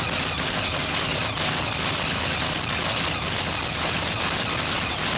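Supercharged V8 engine of a nostalgia funny car, with a Roots blower and injector hat, running loud and steady with open exhaust.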